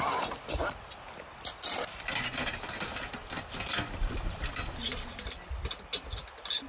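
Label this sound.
metal braai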